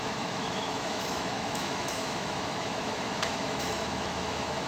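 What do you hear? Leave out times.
Steady rushing of a large gas burner flame.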